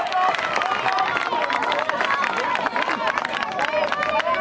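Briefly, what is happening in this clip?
Many voices shouting and calling over one another at a soccer match.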